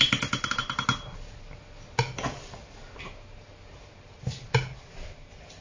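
A paintbrush swirled in a glass jar of rinse water, its handle clicking fast against the glass for about a second. A few faint single taps follow.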